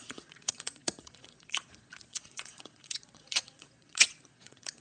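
Someone chewing a Rice Krispies treat with loud, open-mouthed smacking: irregular sharp mouth clicks, a few a second.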